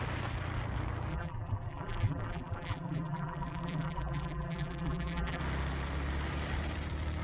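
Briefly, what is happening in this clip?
Suzuki GS150 motorcycle's single-cylinder four-stroke engine running while riding, under a steady rush of wind noise. Vehicle horns toot a few times.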